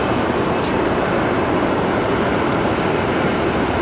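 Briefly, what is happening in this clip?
Airbus A300-600 freighter's jet engines on final approach: a steady rush with a faint high whine that comes and goes.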